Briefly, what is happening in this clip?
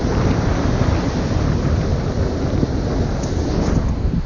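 Wind buffeting the microphone over ocean surf on a beach: a loud, rough, uneven rushing, heaviest in the low end.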